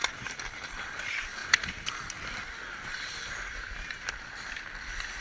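Ice skate blades scraping and carving on rink ice, with several sharp clicks of hockey sticks and puck, the loudest just after the start and about one and a half seconds in.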